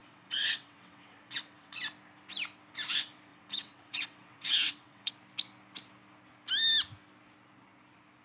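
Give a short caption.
Male brown-throated sunbird calling while held in the hand.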